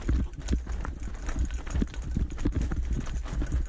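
Gravel bike clattering over a rocky dirt trail: irregular knocks and rattles as the tyres strike loose stones and the bike jolts, over a steady low rumble.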